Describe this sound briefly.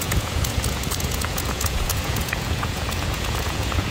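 A pan of sheep-head broth cooking over an open fire: faint scattered crackles and small pops over a low hiss.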